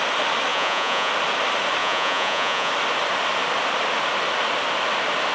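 Small forest waterfall cascading over rock ledges into a stream: a steady rush of falling water.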